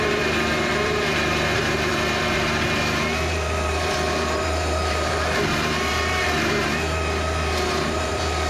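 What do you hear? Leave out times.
John Deere 1025R compact tractor's three-cylinder diesel engine running steadily while pulling a subsoiler.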